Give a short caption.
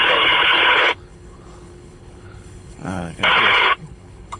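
Voice chatter from a two-way radio speaker, thin and narrow-sounding, in three transmissions that cut in and out abruptly.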